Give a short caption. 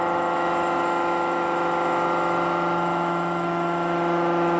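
Y81-130 hydraulic metal baling press running: a steady hum of several tones from its hydraulic power unit.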